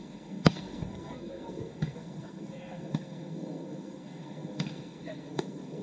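Volleyball being struck by hand in a beach volleyball rally: one sharp smack of the serve under half a second in, then about four lighter hits a second or so apart as the ball is passed, set and attacked. Faint voices in the background.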